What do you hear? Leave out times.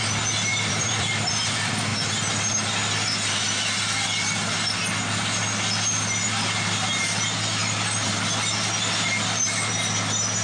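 Bulldozer diesel engine running under work, with its steel tracks clanking and squealing.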